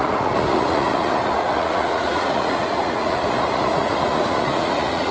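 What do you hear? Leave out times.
Freight train hauled by a DB Cargo Class 187 electric locomotive passing close by at speed. After the locomotive, a long line of freight wagons rolls past with a loud, steady rumble and the clatter of wheels on the rails.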